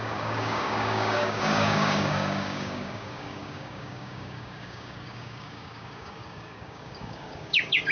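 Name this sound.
leafbird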